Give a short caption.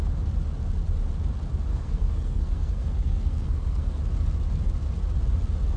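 Inside a car driving in the rain: a steady, deep road and engine rumble in the cabin.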